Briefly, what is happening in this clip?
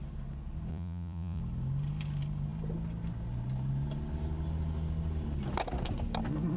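Jeep engine running at low revs as it crawls over rough ground, heard loud and close through the hood, its pitch rising and falling with the throttle. Several sharp knocks and clatters break in.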